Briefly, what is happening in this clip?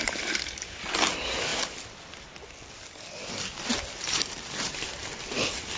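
Irregular rustling and crackling of grass, dry stems and forest-floor leaves as gloved hands push through the undergrowth around a clump of chanterelles, with a few sharp snaps of twigs.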